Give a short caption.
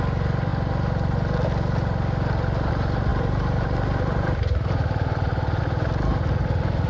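Bajaj V15 motorcycle's single-cylinder engine running steadily under load as it climbs a rough dirt track.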